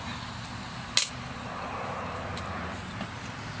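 Steady low rumble of distant road traffic, with one sharp click about a second in.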